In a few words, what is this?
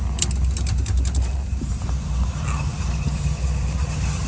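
car engine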